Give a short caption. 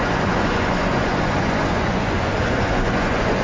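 City street traffic: a steady hum of engines and road noise.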